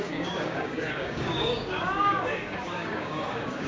neoscenes: Royal Exchange on Sunday